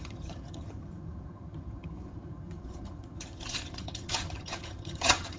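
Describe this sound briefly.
Foil trading card pack wrappers being torn open and crinkled, with cards handled and stacked. The crackles and rustles come in irregular clusters.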